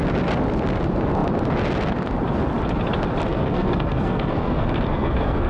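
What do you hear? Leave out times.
Falcon Heavy's 27 Merlin 1D first-stage engines at full thrust during ascent: a steady deep rumble with crackle.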